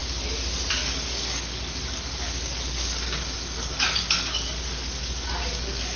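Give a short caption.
Food sizzling on a restaurant flat-top grill over a steady low hum, with a few clinks of plates and utensils as the cook works the line.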